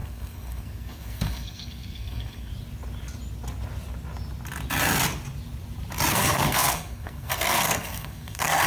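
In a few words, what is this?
fabric rustling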